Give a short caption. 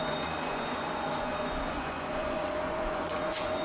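Express Lift Co. passenger lift running down, a steady rumble under a steady hum.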